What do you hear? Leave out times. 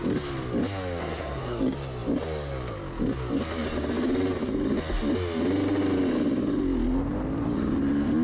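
Dirt bike engine heard close up from the rider's position as the bike is ridden off.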